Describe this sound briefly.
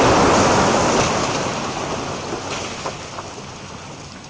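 Aftermath of a quarry blast.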